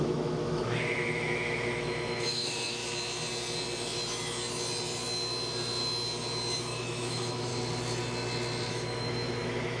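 Table saw running, its blade cutting through a plywood piece pushed through on a crosscut sled. The cut starts about two seconds in and lasts about six seconds, then the saw runs on without cutting.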